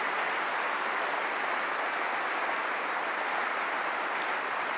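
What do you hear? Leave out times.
A large seated audience applauding steadily, a dense, sustained clapping that holds at an even level.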